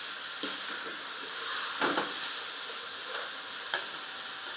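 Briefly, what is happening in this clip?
Carrots and raisins frying in a pot of caramelized sugar and spices, a steady sizzle, with a spoon stirring and knocking against the pot a few times.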